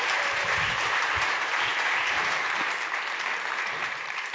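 Audience applauding in a large hall: steady clapping that slowly tapers off toward the end.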